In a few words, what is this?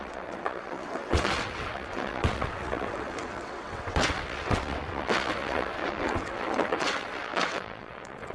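fireworks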